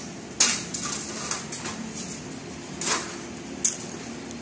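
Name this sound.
stepladder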